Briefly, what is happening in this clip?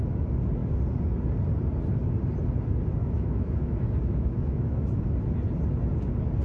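Steady cabin noise of a Boeing 737 MAX 9 descending, heard from a window seat over the wing: a loud, even rumble of airflow and its CFM LEAP-1B engines.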